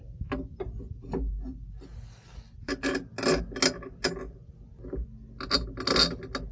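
Irregular metallic clicks and clanks of the air bag's steel mounting bracket and bolts being handled and seated against the leaf spring, with a short scrape about two seconds in and louder knocks around the middle and near the end.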